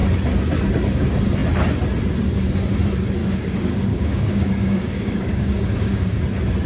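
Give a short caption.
Freight train of coal hopper cars rolling past close by: a steady rumble of steel wheels on rail, with a few brief sharper sounds standing out now and then.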